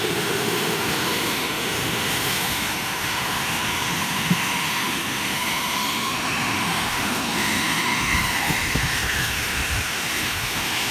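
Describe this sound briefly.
GWR 5600-class 0-6-2 tank engine No. 5643 running light at low speed.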